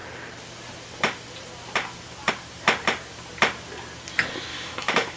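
Mouth sounds of someone tasting sticky peanut butter off a spoon: about eight small, sharp lip smacks and tongue clicks at irregular spacing.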